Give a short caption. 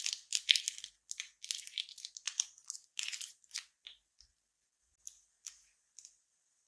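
Thin plastic piping bag crinkling and crackling as it is squeezed empty of clear slime and handled.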